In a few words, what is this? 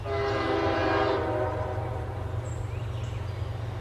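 train horn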